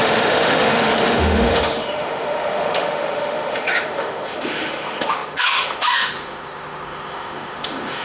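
A Bentley Continental convertible running, with a steady noise that cuts off about one and a half seconds in as it is switched off. Two short, sharp sounds about half a second apart follow a few seconds later.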